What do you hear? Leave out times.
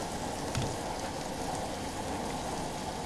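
Liquid ladled over a hanging whole suckling pig, splashing and running off its skin back into a steel wok, over a steady rushing noise. Scattered sharp clicks of the metal ladle against the wok.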